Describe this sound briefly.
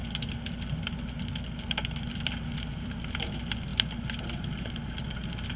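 Underwater ambience picked up by a submerged camera: a steady low rumble with many sharp, irregular crackling clicks scattered throughout.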